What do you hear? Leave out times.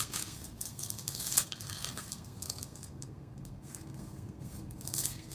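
A steam iron scrubbed back and forth over parchment paper on denim, pressing a transfer onto the jeans: an irregular, scratchy rustling of the soleplate sliding on paper.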